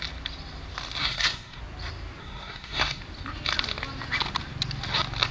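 A husky biting and gnawing at a coconut: irregular crunches and cracks, a dozen or so spread unevenly, over a steady low hum.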